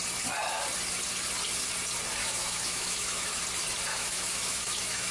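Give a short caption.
Water dripping slowly from a drip-acclimation line of airline tubing into a plastic tub of water.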